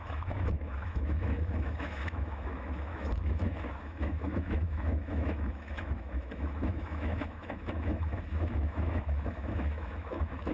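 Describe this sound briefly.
Water and wind noise picked up by a GoPro mounted on a stand-up paddleboard: waves washing and splashing around the board over a heavy low rumble.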